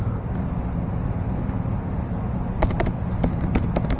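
Computer keyboard keystrokes: a quick run of clicking keys starting nearly three seconds in, over a low steady background hum.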